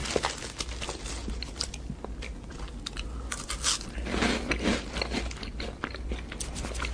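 Close-up crunching and chewing of a crisp puffed snack with a cheese-puff texture, with a denser run of crunches about three and a half to four and a half seconds in as another piece is bitten.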